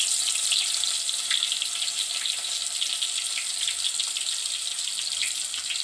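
Freshly added sliced onions sizzling in hot oil: a steady, loud hiss with scattered small crackles.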